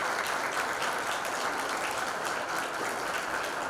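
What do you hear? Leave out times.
Audience applauding.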